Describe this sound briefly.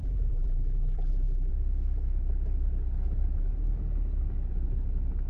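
A Jeep driving slowly, heard from inside the cabin: a steady low engine and road rumble.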